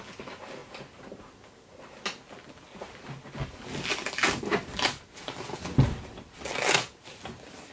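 H&H Thin H elastic pressure bandage being pulled and wrapped around a leg: fabric rustling and brushing in several short spells, with a soft low thump about six seconds in.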